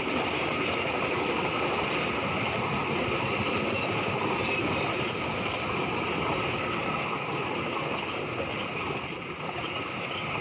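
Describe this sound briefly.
Passenger train carriages rolling past on a curve, a steady rumble and rattle of wheels on rails.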